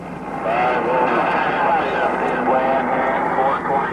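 President HR2510 radio's speaker giving out static hiss, with a weak, distant voice of the far station barely coming through the noise.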